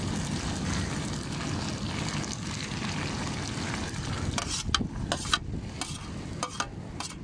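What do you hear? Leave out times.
Steady low rumble of wind on the microphone.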